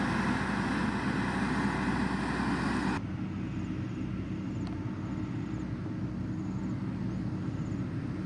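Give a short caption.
SANY motor grader's diesel engine running under load as its blade pushes and spreads gravel, with a Sakai road roller working alongside: a steady engine drone mixed with gravel hiss.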